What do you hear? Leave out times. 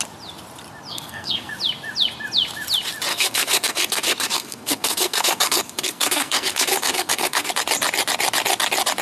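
A multi-tool blade scraping a wooden stick to make fine tinder shavings.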